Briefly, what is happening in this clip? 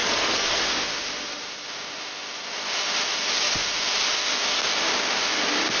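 Steady hiss-like noise with a few sharp clicks and taps.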